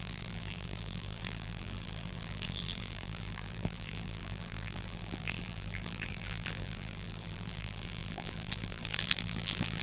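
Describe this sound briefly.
Insects droning at a steady high pitch over a low outdoor rumble.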